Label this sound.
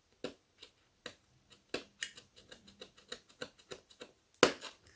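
knife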